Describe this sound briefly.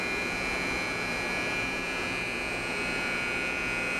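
Aluminium stack melter furnace running with a loud, steady rushing noise and a low hum.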